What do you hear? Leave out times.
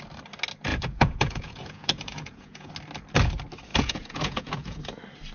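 Irregular plastic clicks and knocks from a Nissan Skyline R32's centre console trim being worked loose by hand around the shifter after its screws are out.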